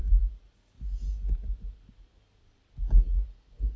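Computer keyboard being typed on, heard mainly as dull, deep thumps in irregular bursts, as the keystrokes knock through the desk into the microphone.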